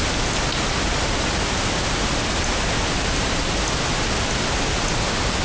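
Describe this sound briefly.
Steady hiss of microphone recording noise, with a few faint mouse clicks.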